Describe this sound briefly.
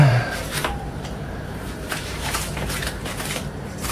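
Stainless steel bowls and a pot being picked up and cleared from a countertop.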